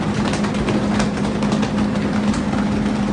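Ceiling fan running: a steady hum with scattered light ticks.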